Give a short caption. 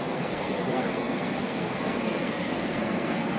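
Shallow river water rushing over stones, a steady even hiss.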